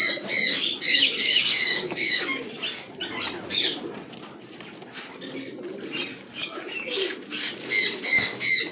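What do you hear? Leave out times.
Domestic pigeons cooing in a wire coop, with wing flaps and the rustle of feathers and straw as a bird is handled.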